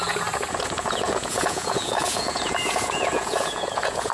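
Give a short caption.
Water boiling in an iron wok around a lidded steel tin weighted with a stone pestle, a water bath steaming the crab inside the tin.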